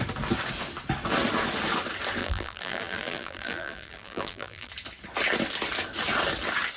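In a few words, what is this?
plastic wrapping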